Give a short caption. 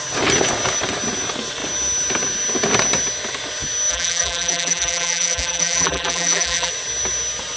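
Brush strokes scraping and dragging through thick black paint on paper, heard as irregular short scrapes.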